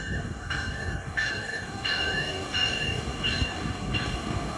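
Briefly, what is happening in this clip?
Metra Electric Highliner II bilevel electric train pulling into a station.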